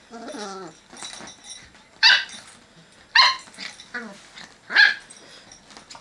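Beagles play-fighting: a short whine falling in pitch about half a second in, then three sharp barks over about three seconds, the loudest sounds.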